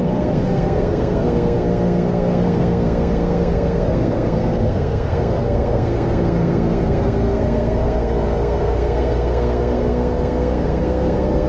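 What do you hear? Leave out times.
Motorcycle engine running under way, its pitch rising slowly over long stretches.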